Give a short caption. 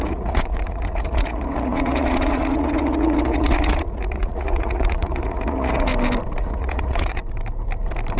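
Kaabo Wolf King GT electric scooter riding at speed: wind rushing over the microphone and road rumble.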